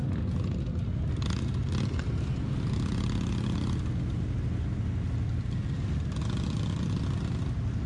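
Harley-Davidson V-twin motorcycle engine running steadily on the road at an even speed.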